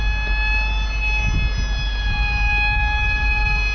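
Small electric motor and propeller of a supercapacitor-powered foam toy plane whining in flight: a steady high-pitched drone with overtones that wavers slightly in pitch. Wind rumbles on the microphone underneath.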